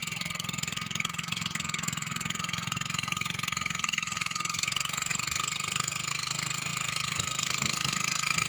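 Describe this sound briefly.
Small inboard boat engine running steadily at an even speed, driving the wooden boat along.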